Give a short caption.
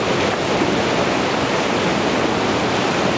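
Whitewater rushing steadily and loudly through a river rapid.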